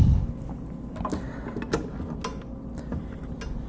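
A clamp's screw being hand-tightened onto a glued guitar neck joint: a few faint, scattered clicks and small creaks of the screw and pads as it is turned.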